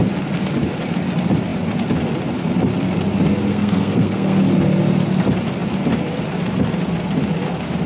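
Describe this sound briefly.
Rain falling on a car's roof and windows, heard from inside the cabin: a steady hiss dotted with frequent sharp drop hits, over a steady low hum.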